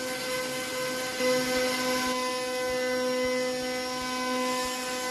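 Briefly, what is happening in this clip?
PrintNC CNC router spindle milling 6061 aluminium with an 8 mm two-flute end mill during adaptive pocketing: a steady whine made of several tones that shifts in strength a few times as the cut changes. Under it is a hiss from the mist coolant.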